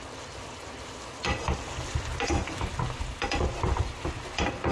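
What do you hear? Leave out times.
Chicken drumsticks sizzling in a nonstick frying pan in a soy-and-oyster-sauce glaze.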